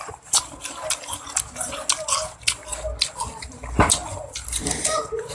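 Close-up chewing and wet mouth clicks from someone eating rujak, fruit in a spicy sauce: an irregular run of short smacks, a few a second, with one sharper click about four seconds in.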